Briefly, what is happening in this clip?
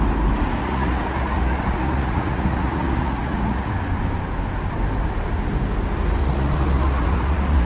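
City street traffic: cars and buses running and passing, a steady low rumble over a noisy hiss.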